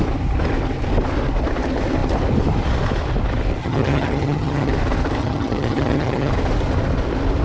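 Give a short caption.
Santa Cruz Bronson C mountain bike descending a dirt trail: a continuous rumble of tyres and drivetrain rattle under heavy wind buffeting on the microphone, with a few sharp clicks from the bike over rough ground.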